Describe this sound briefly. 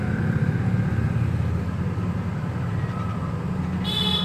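High-pitched animal chirps over a steady low rumble.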